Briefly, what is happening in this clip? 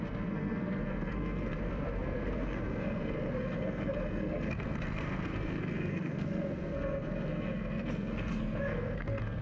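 Small engine of a go-kart running loudly under way, heard up close with tyre and road noise.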